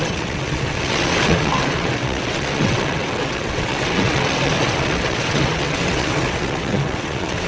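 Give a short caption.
Heavy rain drumming steadily on a car's roof and windscreen, heard from inside the cabin while the car drives through a downpour.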